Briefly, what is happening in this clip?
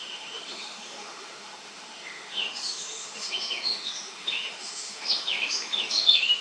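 Songbirds singing continuously, a dense stream of quick high chirps and trills.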